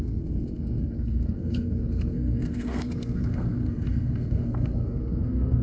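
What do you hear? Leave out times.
Steady low outdoor rumble with a faint drone under it, and a few light clicks.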